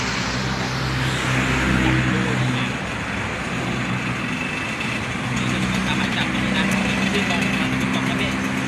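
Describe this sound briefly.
Steady street traffic with an engine running close by, under men talking.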